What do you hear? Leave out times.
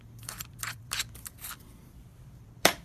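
Electric drill with a small twist bit drilling a hole through the scooter's metal deck.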